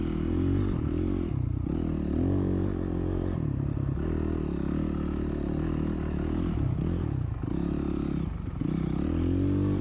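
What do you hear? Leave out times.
Dirt bike engine heard close up from the bike being ridden, revving up and down constantly as the throttle is opened and rolled off along a twisty woods trail, with a few brief drops as the throttle is shut.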